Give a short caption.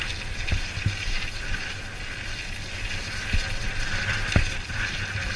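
Specialized Stumpjumper mountain bike descending a rough dirt and gravel trail: tyres rolling and crunching over the surface, with scattered knocks and rattles from the bike over bumps.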